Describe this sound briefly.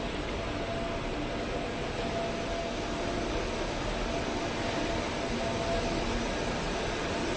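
Schindler 5500 traction lift car travelling through its shaft, heard from the car roof: a steady rushing rumble of the moving car and its guide rails, with a faint constant hum.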